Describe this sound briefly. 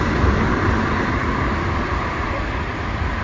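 Steady rumble of road and rail traffic at a busy level crossing.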